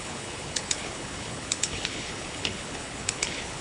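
Computer mouse clicking: faint, sharp clicks, mostly in quick pairs, about one group a second.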